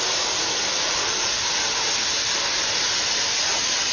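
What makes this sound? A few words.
air motor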